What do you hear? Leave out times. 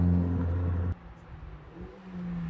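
Car engines revving hard as several cars drive past one after another on a twisting road, the engine note climbing and falling as they accelerate and go by. The sound cuts off abruptly a few times between passes.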